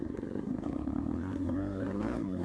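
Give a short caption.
Suzuki DR-Z400SM's single-cylinder four-stroke engine running at riding speed, heard from the saddle.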